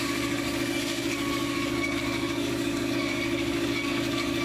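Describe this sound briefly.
Bandsaw running with a steady motor hum.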